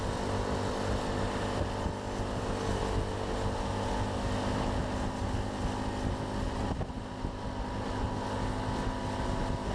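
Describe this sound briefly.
Honda Zoomer-X scooter's small single-cylinder engine running while riding.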